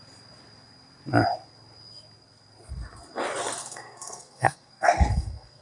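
Rustling and a dull bump from the phone and clip-on microphone being handled and repositioned, with a click near the end. A faint steady high-pitched tone runs underneath.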